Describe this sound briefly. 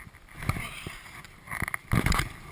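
Handling noise close to the microphone: irregular knocks, scrapes and rustling as a ski pole grip and its strap are handled.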